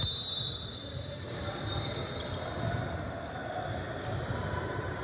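A ball bouncing on a hard floor in a large echoing hall, with background voices and a short high squeak just after the start.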